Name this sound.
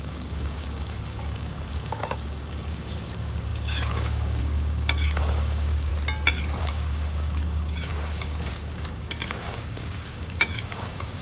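frying food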